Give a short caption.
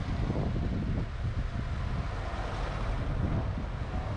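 Wind rumbling on the microphone over outdoor street ambience.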